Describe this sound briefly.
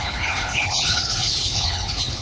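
A rooster crowing several times, with small birds chirping throughout.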